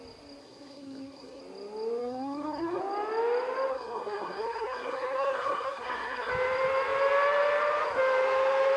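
Honda CBX 1000's inline-six engine, unseen down the road, accelerating hard toward the listener. Its exhaust note climbs in pitch, drops back at gear changes about three and a half, five and a half and eight seconds in, and grows steadily louder.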